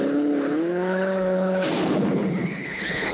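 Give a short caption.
Car stunt driving: tyres squealing through skids and handbrake turns, with the engine revving up between the squeals.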